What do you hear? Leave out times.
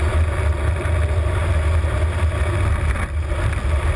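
Loud, steady rumble of an engineless soapbox car rolling fast downhill, its wheels running on the asphalt and its body shaking, picked up by a camera mounted on the car.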